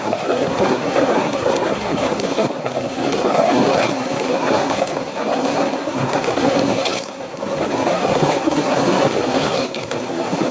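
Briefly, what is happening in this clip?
Wind rushing over the microphone of a handlebar-mounted camera on a moving road bike, mixed with tyre noise on asphalt.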